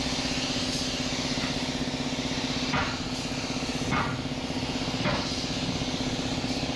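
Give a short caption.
Air-fed paint spray gun hissing steadily while spraying primer, over a steady hum.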